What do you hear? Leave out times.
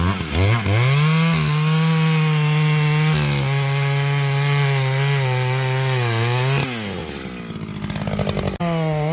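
Echo two-stroke chainsaw at full throttle, cutting low into a standing tree's trunk.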